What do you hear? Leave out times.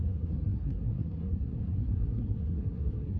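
Cabin noise inside an Airbus A320: a loud, steady low rumble of engines and airflow with a constant hum.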